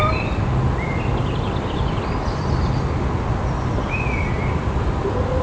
Rue Paul Verlaine, Quéven, França - Garden ambience with cat, birds and trash bin
ENG : Ambience of a garden in a very quiet neighborhood. A cat is asking to enter a house, many birds and some trash bin being moved in the street.
Recorder : TASCAM DR07 with internal mics.
FR: Ambiance d'un jardin dans un quartier très calme. Un chat demande entrer à la maison, plusieurs oiseaux et une poubelle est transportée par la rue.
3 March 2021, 19:01